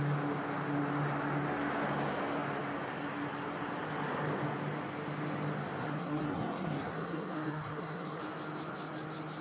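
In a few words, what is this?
cicada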